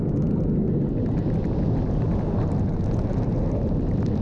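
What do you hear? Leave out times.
Loud, steady rush of wind buffeting the microphone as a B&M steel looping roller coaster train races along its track, with the rumble of the train underneath.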